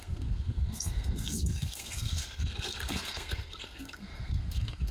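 Water pouring from a plastic gallon jug into a stainless steel bowl, a splashing trickle, over a low rumble of wind on the microphone.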